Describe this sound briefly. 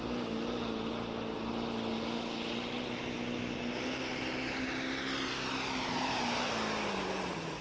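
Turbocharged diesel pickup engine running hard at high revs under full load on a truck pull.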